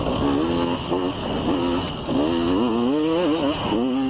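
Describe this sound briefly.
Dirt bike engine heard from a camera mounted on the bike, revving up and down over and over as the rider works the throttle and gears on rough ground.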